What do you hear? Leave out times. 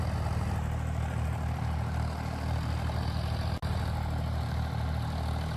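Tractor diesel engines running hard under load as the tractors pull against each other in a tug-of-war, a loud, steady deep drone.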